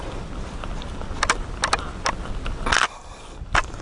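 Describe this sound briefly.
Baitcasting reel being worked by hand while a hooked fish is reeled in: a scatter of sharp clicks and knocks over a faint steady background.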